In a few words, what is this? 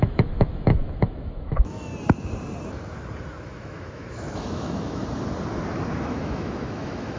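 fireworks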